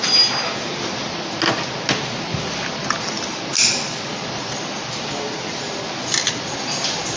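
Scattered sharp clicks and snaps as a Panasonic Eluga Arc 2 smartphone's back cover is pulled off with a suction cup, its clips letting go; the loudest snap comes a little before four seconds in. A steady hiss runs underneath.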